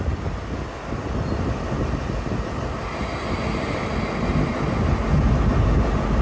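Class 43 HST diesel power car rumbling as it rolls slowly along the platform and comes nearly to a stop, its engine running. A faint high hiss joins about halfway through.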